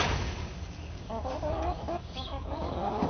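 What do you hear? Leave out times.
A flock of backyard hens clucking, many short calls overlapping.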